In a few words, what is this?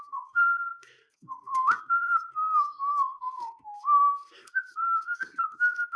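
whistling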